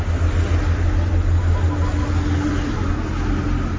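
City street traffic: a steady low rumble of car and truck engines on the road alongside, with a faint engine hum that comes and goes.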